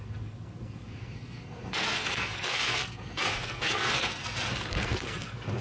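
Knocks and rustling of a handheld camera being picked up and moved, starting about two seconds in, over a low steady hum.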